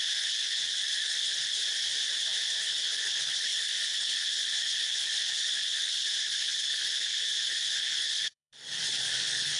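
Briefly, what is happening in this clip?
Steady, high-pitched chorus of insects droning without a break.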